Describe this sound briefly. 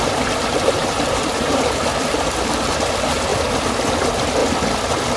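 Small fast-running stream, water rushing steadily.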